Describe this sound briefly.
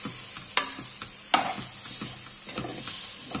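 Rice and vegetables frying and sizzling as they are stirred with a metal spoon in an aluminium pressure cooker, the spoon scraping through the rice and clinking sharply against the pot a few times.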